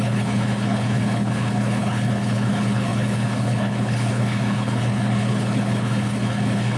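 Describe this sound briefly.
Over-the-range microwave oven running with a steady low hum, heating a frozen steak.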